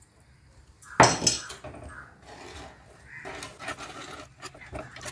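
A single sharp knock of a utensil against the pan about half a second in, then a steel spoon stirring and scraping through the red chilli masala in the pan, mixing in the salt just added.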